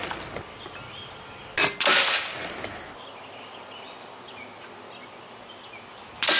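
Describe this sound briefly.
Daystate Red Wolf .177 HP PCP air rifle firing a string of shots.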